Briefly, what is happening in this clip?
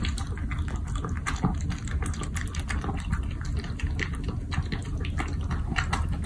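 Shih Tzu eating soaked kibble from a stainless steel bowl.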